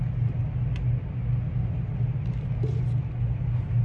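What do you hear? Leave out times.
Steady low hum of background noise through an open video-call microphone, with a few faint clicks.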